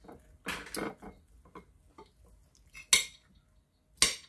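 Metal fork scraping and clinking against a plate while cutting chicken, with two sharp clinks, one about three seconds in and one near the end.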